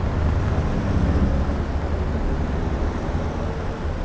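Steady street ambience on a rainy city night: an even wash of rain and wet-road traffic noise over a low rumble.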